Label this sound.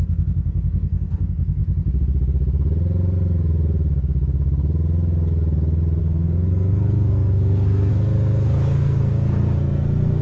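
UTV engine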